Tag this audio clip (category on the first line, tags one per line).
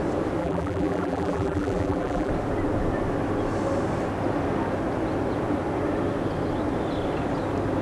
Soundscapes > Nature
ocean
bay
beach
sea